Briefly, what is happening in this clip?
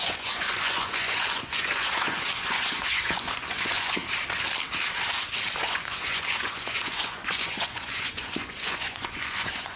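Cardboard pizza box crackling and crunching: a few quieter rustles.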